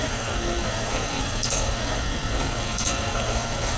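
Two computer mouse clicks, about a second and a half apart, over a steady low hum.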